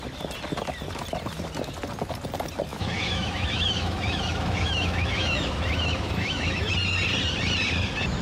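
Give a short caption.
Hooves of several ridden horses walking on a dirt track, an uneven clip-clop of knocks.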